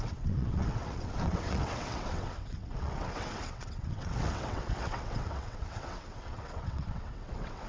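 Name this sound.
wind noise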